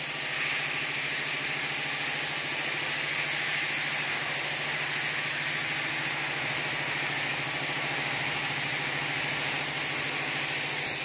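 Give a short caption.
Paint spray gun hissing steadily over a steady machine hum.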